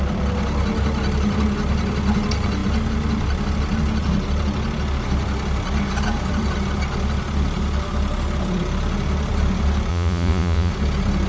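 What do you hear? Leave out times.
Engine of a hive-hauling truck fitted with a hydraulic boom loader, running steadily at idle with a low, even drone.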